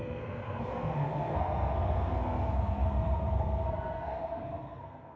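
A congregation shouting and praying aloud all at once: a dense, rumbling roar of many voices that swells to its loudest about halfway through and eases off near the end.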